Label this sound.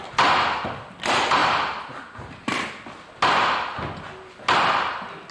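noise burst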